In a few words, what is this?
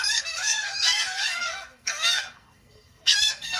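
gull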